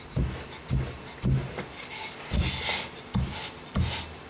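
Wooden rolling pin rolled back and forth over croissant dough on a work surface, a soft low thud with each stroke, roughly every half second, with light rubbing between.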